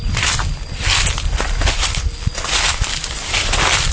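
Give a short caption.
Footsteps through garden undergrowth.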